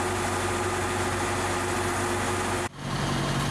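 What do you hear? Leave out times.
Pierce fire engine's diesel engine idling with a steady hum.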